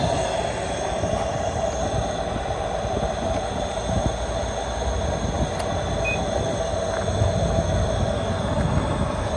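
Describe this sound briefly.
Steady mechanical hum of a hydrogen fuelling dispenser during a fill, with a thin constant high whine over it.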